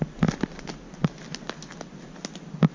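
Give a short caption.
Footsteps through dry pine needles and fallen sticks.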